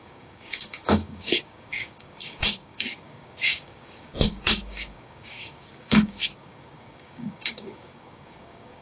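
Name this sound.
Lego bricks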